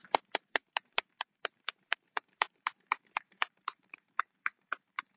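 Hand claps close to the microphone: a steady run of about four to five sharp claps a second, applause for a finished speech, growing weaker and more uneven near the end.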